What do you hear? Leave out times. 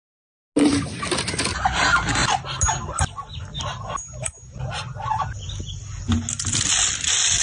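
Hand-handling noises: several sharp clicks and taps.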